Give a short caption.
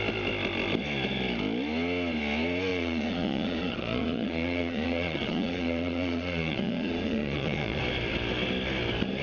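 KTM 300 EXC Sixdays two-stroke single-cylinder enduro engine under riding load, revving up and down over and over as the throttle is worked through the track's turns and bumps.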